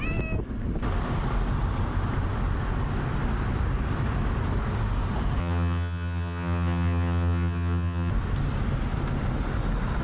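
Steady road noise inside a moving car: a heavy low rumble with a rushing hiss that comes up about a second in and holds evenly. A brief voice is heard at the very start.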